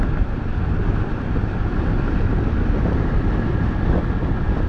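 Honda Titan 125's single-cylinder four-stroke engine running steadily at cruising speed, mixed with wind rushing over the microphone.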